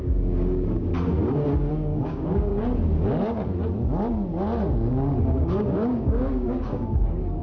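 Sportbike engine revving up and down over and over in quick throttle blips as the bike is ridden through low-speed stunts.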